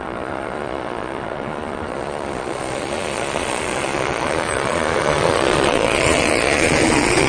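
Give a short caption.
Airport apron bus passing close by.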